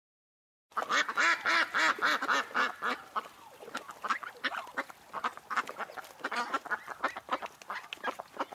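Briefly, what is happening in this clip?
Chickens clucking.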